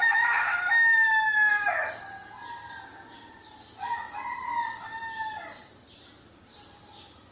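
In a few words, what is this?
rooster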